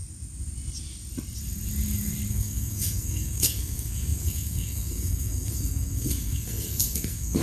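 Steady high-pitched chorus of insects shrilling in the woods, with a few faint scattered clicks.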